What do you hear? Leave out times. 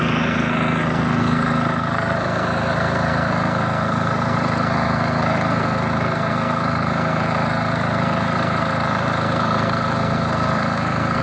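Launtop 10 hp air-cooled single-cylinder diesel engine running a water pump at a steady speed, its note unchanging throughout.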